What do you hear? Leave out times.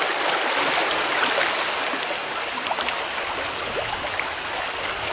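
Small creek flowing over shallow riffles.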